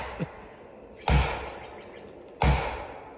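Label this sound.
felling wedge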